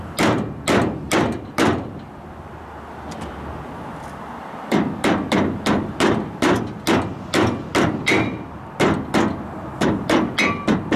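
Hammer tapping a new seal into place on a Dana 44 front axle. Four strikes, a pause of about three seconds, then a steady run of strikes at about two to three a second, some ringing briefly.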